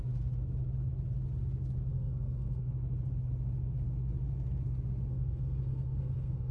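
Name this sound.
SUV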